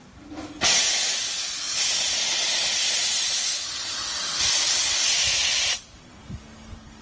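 Miniature live-steam locomotive venting steam low at the front, beside its cylinders: a loud hiss that starts suddenly about half a second in and cuts off about five seconds later.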